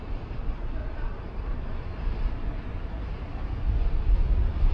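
Wind rumbling over the microphone and road noise of a moving bike ride, growing louder about four seconds in.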